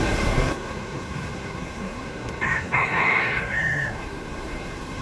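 A rooster crows once, about two and a half seconds in: one drawn-out crow that ends in a falling tail. Before it, loud rushing stream water cuts off abruptly under half a second in.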